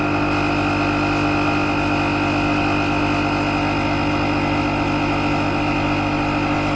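Built-in air compressor of a CAT Professional Power Station CJ1000DXT running steadily and a bit noisily, pumping up a car tyre that is just short of its 32 psi target.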